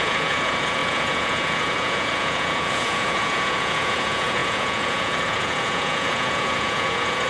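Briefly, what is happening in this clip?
Engines of Harsco maintenance-of-way rail machines idling at an even level, with a constant high whine over the engine noise.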